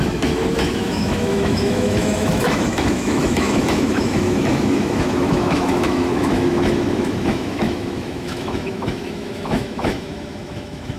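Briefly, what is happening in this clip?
JR 115 series electric multiple unit pulling away from a station and passing close by, its traction motors whining and rising in pitch as it gathers speed.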